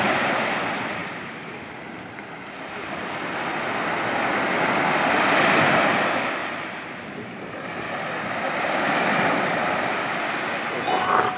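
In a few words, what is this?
ocean waves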